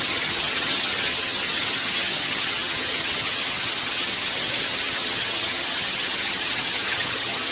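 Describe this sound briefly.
Steady, even hiss, strongest in the highest pitches, with a faint low hum underneath and no distinct events.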